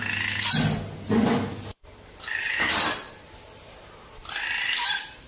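Drongo calls from a bird-luring recording: harsh, raspy calls about every two seconds, each swelling in loudness to a sharp peak. The sound cuts out completely for a split second just after one and a half seconds in.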